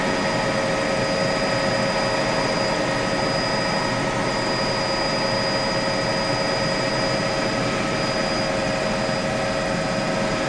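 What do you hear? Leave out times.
Helicopter running steadily: an even engine rush with several high whining tones held at one pitch, unchanging throughout.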